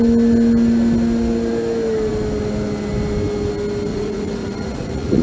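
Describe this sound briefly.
Electric motor and propeller of an E-flite Carbon-Z Cessna 150 RC plane in flight, a steady whine.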